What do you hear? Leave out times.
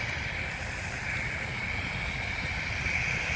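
Homemade RC 4x4 truck on 3D-printed skis driving through snow.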